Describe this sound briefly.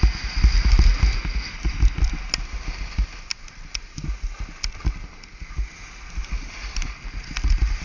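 Skis hissing and scraping over snow on a downhill run, with wind gusting on the microphone and a few sharp clicks.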